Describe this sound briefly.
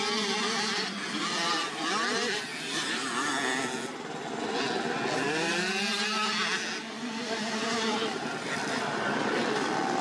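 Several small two-stroke youth motocross bikes revving hard as they pass, their engine notes repeatedly rising and falling with throttle and gear changes and overlapping one another.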